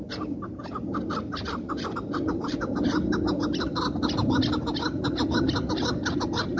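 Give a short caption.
Chukar partridges calling.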